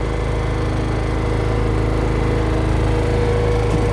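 An engine running steadily at an even speed: a low drone with a few steady tones riding above it.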